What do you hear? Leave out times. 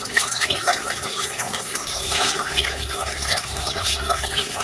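Small decorative rock fountain trickling and dripping steadily, with a steady hum underneath.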